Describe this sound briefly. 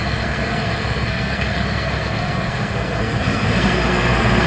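Cat 311F excavator's diesel engine running steadily while the machine works.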